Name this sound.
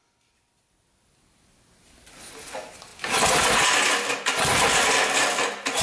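small engine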